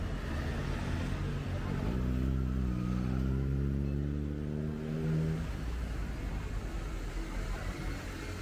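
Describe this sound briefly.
Street traffic rumbling.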